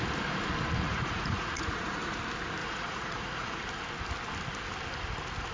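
Steady hiss of open river water, with low wind buffeting on the microphone and a few faint sharp ticks, the most marked about one and a half seconds in.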